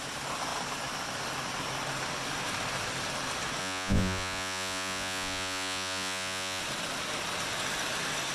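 Model trains running on the layout track: a steady hissing whir of motors and wheels. One low thump about three and a half seconds in.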